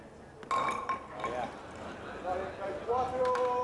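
A bolo palma ball clacks against the wooden pins with a sharp, ringing knock about two-thirds of a second in, and a second knock follows a moment later. A man's voice then calls out briefly, and one held call comes near the end.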